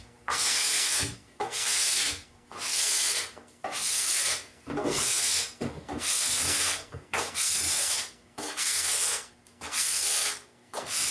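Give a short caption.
Wax scraper drawn again and again along a snowboard base, scraping off hot wax while it is still warm.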